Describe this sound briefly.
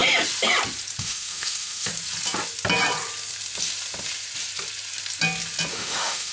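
Sliced onions sizzling in hot oil in a stone-effect non-stick pan, freshly added and being stirred with a spatula, which gives frequent clicks and scrapes against the pan over the steady hiss of the frying.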